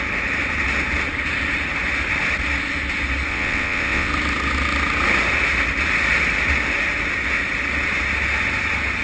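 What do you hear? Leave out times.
Suzuki DR-Z motorcycle riding along with wind noise on the helmet camera.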